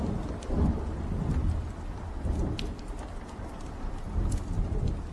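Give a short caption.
Wood fire burning in a fireplace.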